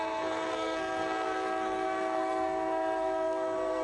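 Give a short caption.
Diesel freight locomotive air horn sounding four blasts, long, long, short, long, the grade-crossing signal.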